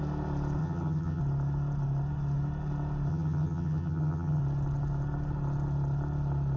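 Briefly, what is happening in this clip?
Motorcycle engine running steadily at low, even throttle while the bike rolls along slowly, with road and wind noise underneath.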